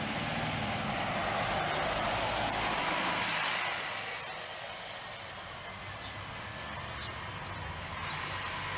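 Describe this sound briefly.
City bus engine and tyres passing at the roadside.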